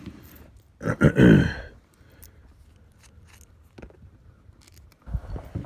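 One short throaty vocal sound from the person about one and a half seconds in, the loudest thing here. Otherwise faint clicks of a small bolt, washer and nut being handled, and a couple of dull knocks near the end.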